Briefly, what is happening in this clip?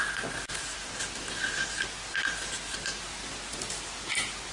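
Small plastic spatula clicking and tapping against a makeup pot and a glass baking dish while makeup is scooped out: quiet, irregular sharp taps, about a dozen, unevenly spaced.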